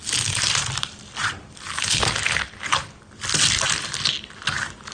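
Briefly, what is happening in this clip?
Slime mixed with foam beads squeezed and kneaded by hand.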